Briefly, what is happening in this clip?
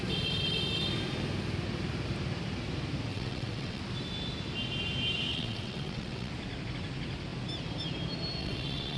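Steady rumble of city traffic.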